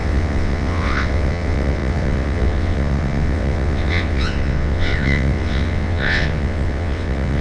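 Muscovy ducklings peeping: one short call about a second in, then a cluster of short rising peeps from about four to six and a half seconds in, over a steady low rumble.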